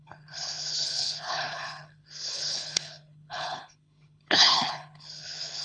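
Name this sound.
breathing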